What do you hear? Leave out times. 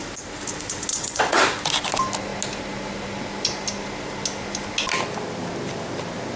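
Wooden spoon tapping and scraping in a stainless steel bowl of melting fat.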